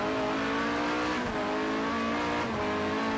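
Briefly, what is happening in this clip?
Rear-wheel-drive rally car engine heard from inside the cabin, revving hard and climbing through the gears.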